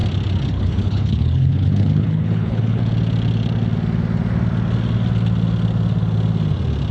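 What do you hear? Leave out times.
Tracked armoured vehicles, a Leopard 2 tank and a Marder infantry fighting vehicle, driving across sandy ground: heavy diesel engines running hard with track noise.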